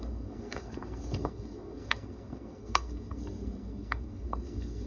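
Plastic bag of rice flour crinkling in a few sharp, separate crackles as the flour is poured out into a bowl, over a faint steady low hum.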